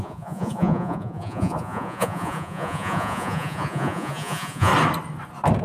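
SANY SY225 excavator working in broken rock: its diesel engine runs steadily while the steel bucket knocks and scrapes on stone several times, the loudest knocks a little past halfway and just before the end.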